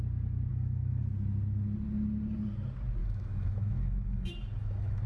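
Car engine running, heard from inside the cabin as a steady low rumble.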